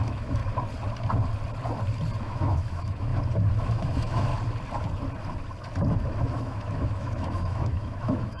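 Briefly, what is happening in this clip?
Wind buffeting the microphone over water rushing and splashing along the float and hull of an outrigger canoe being paddled at race pace, with uneven splashes from the strokes.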